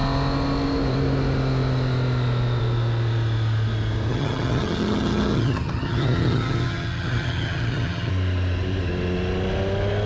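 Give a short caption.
Triumph Street Triple RS three-cylinder engine under way, its revs falling and rising slowly several times as the bike slows and accelerates.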